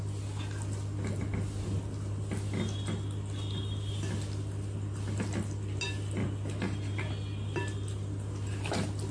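A hand mixing spice marinade into raw pigeon pieces in a bowl: irregular wet squishes, with clicks and knocks as the pieces hit the bowl, over a steady low hum.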